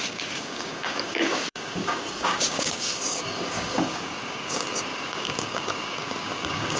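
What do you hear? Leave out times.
Handling noise from a Sony Hi8 camcorder and its infrared remote: scattered clicks and knocks of buttons and casing.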